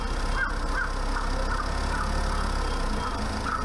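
An engine idling with a steady low rumble that cuts off just before the end, with a string of short, faint high-pitched calls over it.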